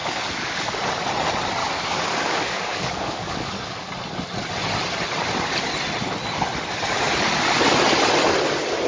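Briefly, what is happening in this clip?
Surf breaking and washing in surges, with wind on the microphone.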